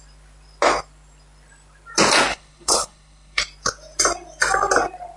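Off-camera kitchen handling noise: a dozen or so short clicks and knocks of utensils and containers being moved and set down, coming closer together near the end.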